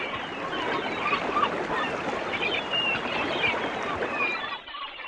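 A dense chorus of many birds chirping and calling at once over a steady hiss. It cuts off about four and a half seconds in.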